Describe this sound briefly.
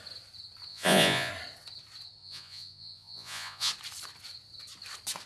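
A cricket trilling steadily, a fast pulsed high note throughout.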